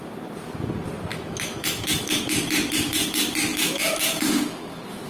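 A rapid run of sharp metallic taps, about five a second, lasting about three seconds and stopping abruptly, like quick light hammer blows on metal.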